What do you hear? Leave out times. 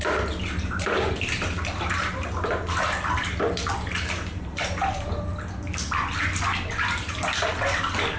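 Water splashing and sloshing in a plastic basin as hands scoop water over and scrub a baby monkey, in irregular splashes.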